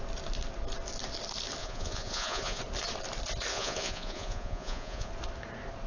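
Foil wrapper of a Topps Update Series baseball card pack being torn open and crinkled by hand. The faint crinkling is densest in the middle and dies away toward the end.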